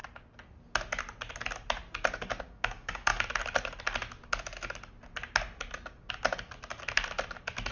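Logitech G413 mechanical keyboard being typed on in quick runs of keystrokes, broken by short pauses, the longest about half a second in.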